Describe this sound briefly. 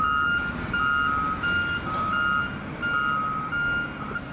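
Heavy earthmoving equipment's backup alarms beeping, two at slightly different pitches, over the diesel rumble of a motor grader grading dirt.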